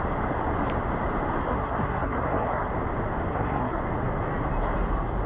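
Heavy rain coming down steadily, an even, unbroken wash of noise.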